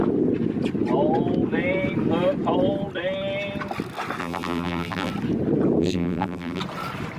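Wind buffeting the microphone on an open boat, a steady low rumble, with short bursts of men's voices between about a half and three seconds in.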